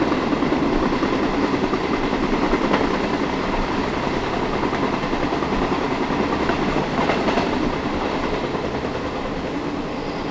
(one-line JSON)
{"title": "Riomaggiore, train tunel towards Corniglia - regional train ride", "date": "2014-05-16 18:26:00", "description": "recording out of the open window of a train ride between Riomaggiore and Corniglia. the volume of the clatter changes rapidly as the walls of the tunnel come closer and farther away from the train.", "latitude": "44.11", "longitude": "9.73", "altitude": "106", "timezone": "Europe/Rome"}